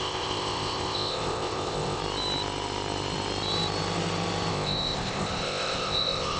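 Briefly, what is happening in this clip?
Multirotor octocopter's electric motors and propellers whining steadily in flight, several tones drifting up and down together as the throttle changes.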